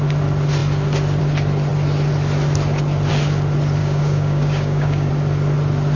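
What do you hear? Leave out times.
A steady low machine hum with a regular pulse underneath, and a few brief soft rustles as the fabric dress on the mannequin is handled.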